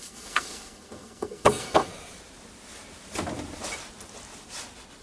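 A few short clicks and knocks as a steel shaft is handled and seated between a lathe's collet chuck and a tailstock live centre. The two sharpest knocks come close together about one and a half seconds in.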